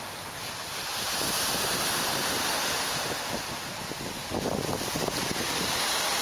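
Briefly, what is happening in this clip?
Choppy Lake Ontario waves breaking and washing over shoreline rocks.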